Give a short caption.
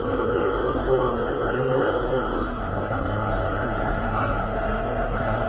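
Motorcycle engine running under way.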